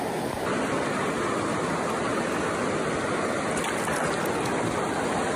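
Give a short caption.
Fast river water rushing steadily over rocky riffles and rapids.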